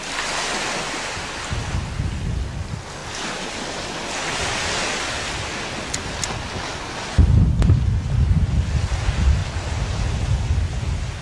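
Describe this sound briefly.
Underwater water noise.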